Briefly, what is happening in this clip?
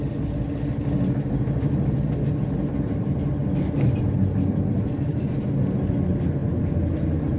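ZiU-682 trolleybus under way, heard on board: a steady low rumble from the running gear and road.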